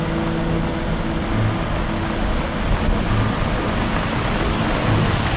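Steady rushing noise of monsoon wind and rain on the microphone, with no distinct events.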